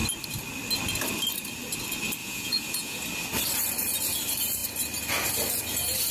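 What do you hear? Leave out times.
Steel chain curtain and its dangling metal tags jingling and clinking as the chains are handled and swept by hand.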